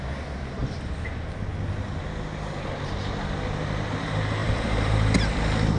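Motor vehicle engine running close by over street noise, a low hum that grows louder over the last couple of seconds, with one sharp click about five and a half seconds in.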